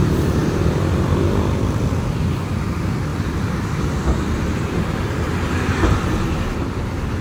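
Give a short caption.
Diesel engine of a heavy-haul prime mover running as it tows a loaded multi-axle trailer slowly past and away, its low rumble gradually fading.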